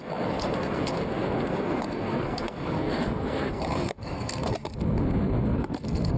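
Wind rushing over a handheld camera's microphone during paraglider flight: a loud, steady rumbling rush, broken several times by brief knocks and dropouts.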